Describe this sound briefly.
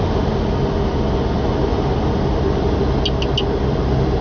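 SportCruiser's Rotax 912 four-cylinder engine and propeller running at low power, heard from inside the cockpit with wind noise, through the landing flare, touchdown and rollout.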